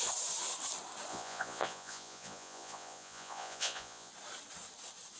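Handling noise: rustling with scattered sharp clicks, and a quick run of soft ticks near the end.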